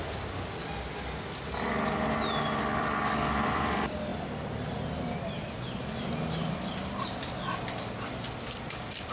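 A dog vocalizing: one steady, pitched call of about two seconds that cuts off abruptly, with birds chirping faintly.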